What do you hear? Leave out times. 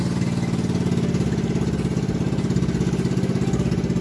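Small engine running steadily at an even speed, its rapid firing pulses unchanging.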